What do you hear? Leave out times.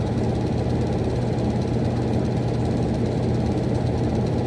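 Miller E2 furnace running: a steady low hum with a dense mechanical drone beneath it, unchanging throughout.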